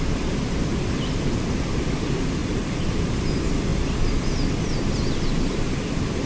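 Steady rush of a mountain stream, with faint bird chirps and short whistled notes above it.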